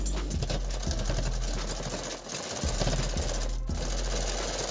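Satyam domestic sewing machine stitching a seam, its needle and feed running in a rapid, even chatter that eases off briefly about halfway through.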